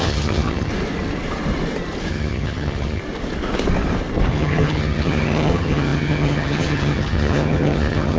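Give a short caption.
Wind rushing over the microphone of a mountain bike in motion, with the rumble of tyres rolling over a stony track.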